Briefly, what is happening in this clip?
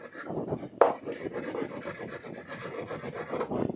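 Yellow wax crayon rubbing on a paper sheet against a whiteboard in rapid, steady strokes.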